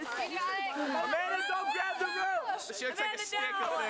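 Overlapping voices of a group of young people: high-pitched laughter, squeals and exclamations without clear words, including a falling squeal at the start.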